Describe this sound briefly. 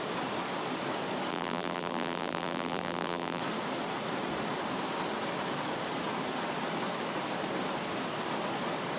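Steady rain falling: an even, unbroken hiss with no thunder.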